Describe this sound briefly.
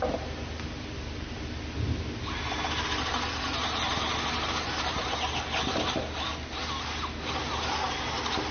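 Cordless drill with a spade bit boring into pine boards.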